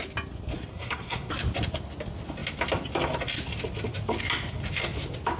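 Irregular metallic clicks, taps and scrapes as the automatic transmission oil pan is worked at its edge to break it loose from its gasket seal.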